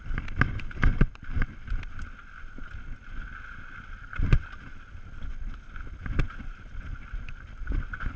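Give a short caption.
Mountain bike riding fast down a dirt trail: tyres rolling and rattling over rough ground, with frequent knocks from bumps and a steady high buzz. Wind rumbles on the microphone.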